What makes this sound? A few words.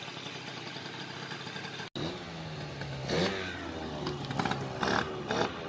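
scooter engine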